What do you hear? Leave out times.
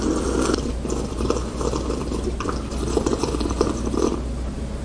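A person sipping a drink from a glass mug, in a few noisy stretches of sipping and swallowing, over a low steady hum.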